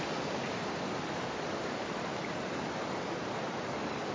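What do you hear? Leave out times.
Steady rushing of a wide river flowing over a low weir.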